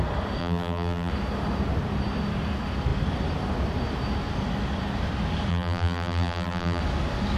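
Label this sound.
freight train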